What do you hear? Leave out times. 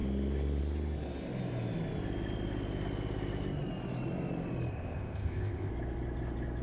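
Freightliner Classic XL semi-truck's diesel engine running under way.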